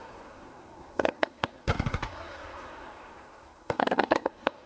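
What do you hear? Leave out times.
Aerial fireworks shells bursting.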